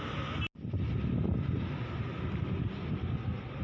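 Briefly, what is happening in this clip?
Steady road and engine noise heard from inside a moving vehicle.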